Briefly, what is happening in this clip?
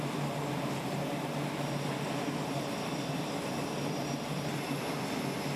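F/A-18 jet engines running steadily: a loud, constant rush with a low hum and a few steady high tones over it.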